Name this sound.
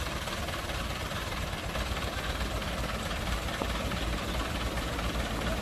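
tractor engine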